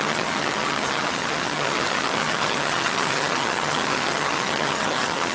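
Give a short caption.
Fast mountain creek rushing over rocks.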